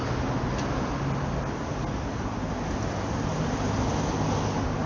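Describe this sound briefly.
Steady city street background: a continuous traffic rumble with a low engine hum.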